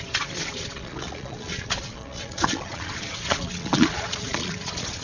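Water trickling and splashing as it is poured from a long-handled dipper over a water buffalo wallowing in a muddy pool, with several short splashes as the dipper is scooped back into the water.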